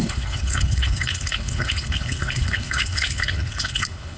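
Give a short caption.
Maine Coon kitten lapping water from a stainless-steel bowl.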